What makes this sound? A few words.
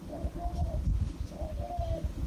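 bird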